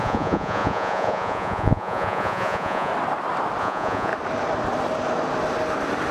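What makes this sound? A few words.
traffic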